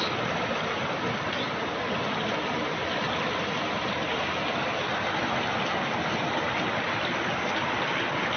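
Fast, swollen muddy river rushing over rocks: a steady hiss of flowing water, with a faint click about one and a half seconds in.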